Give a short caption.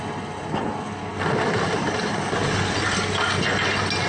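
Terex tracked excavator's diesel engine running steadily under load.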